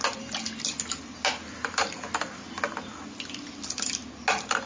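Metal whisk stirring a thin, watery raw-mango pulp mixture in a bowl: irregular clinks and taps of the whisk against the bowl, a few each second, with a little liquid sloshing.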